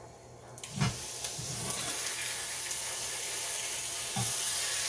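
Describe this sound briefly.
Hash browns frying in a pan.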